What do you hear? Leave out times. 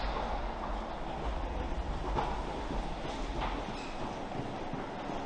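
Railway station ambience: a steady, noisy rumble with a few faint knocks from people walking.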